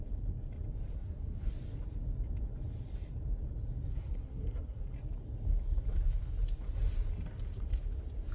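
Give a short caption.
Low, steady rumble of a car driving slowly on a snow-packed road: engine and tyre noise, with scattered light clicks and knocks.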